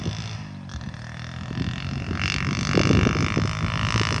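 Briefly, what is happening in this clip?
A small petrol engine running at a distance, its pitch wavering a little.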